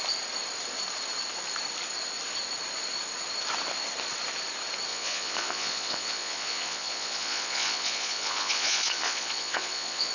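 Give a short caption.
Steady high-pitched drone of rainforest insects (cicadas or crickets) at two fixed pitches, with dry leaf litter and palm fronds crackling and snapping.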